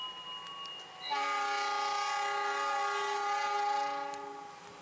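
Train locomotive's horn sounding one steady blast of about three and a half seconds, starting just over a second in: semboyan 35, the Indonesian railway horn signal given as a train is about to set off.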